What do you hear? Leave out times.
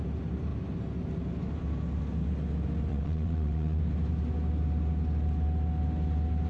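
Wright Eclipse bus heard from inside the passenger cabin while under way: a steady low engine drone with road and tyre noise.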